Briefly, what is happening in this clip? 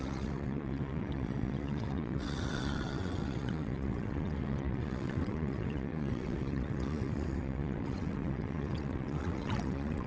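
Wind buffeting the microphone over open water: a steady low rumble with a light wash of moving water.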